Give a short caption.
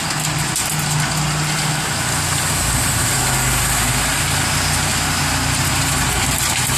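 Self-loading concrete mixer truck's diesel engine running under load, its pitch rising as the loader bucket is raised. Early on, a loud crunching hiss of the bucket pushing into gravel. Later, a spell of hiss with sharp clicks of stones rattling and falling as the bucket goes up to the drum's hopper.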